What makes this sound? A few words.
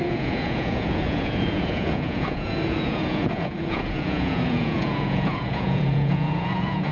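race car engine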